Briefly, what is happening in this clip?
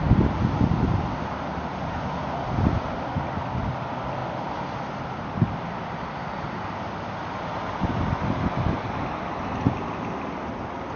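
Wind buffeting the microphone in irregular low gusts, over a steady outdoor background rumble.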